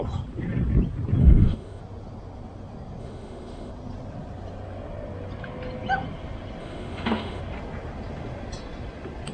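Loud rumbling wind and handling noise on the microphone that cuts off abruptly about one and a half seconds in, followed by a faint, steady outdoor background with a couple of brief faint sounds.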